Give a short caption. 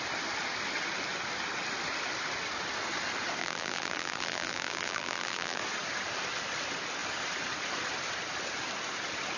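Shallow stream flowing over a bed of rocks and stones, with a small riffle of white water: a steady, even rush of water.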